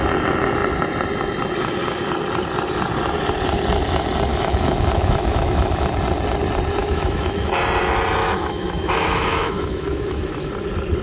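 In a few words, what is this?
RC loader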